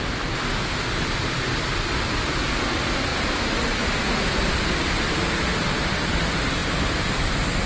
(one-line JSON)
{"title": "Shifen waterfall, Pingxi District - Waterfall", "date": "2012-11-13 14:27:00", "latitude": "25.05", "longitude": "121.79", "altitude": "185", "timezone": "Asia/Taipei"}